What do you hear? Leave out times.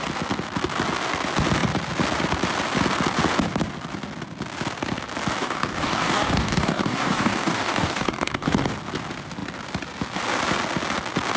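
Close-range fireworks barrage: dense, rapid bangs and pops running together almost without a break, easing off briefly a few times.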